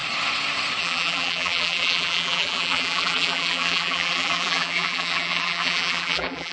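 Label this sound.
band saw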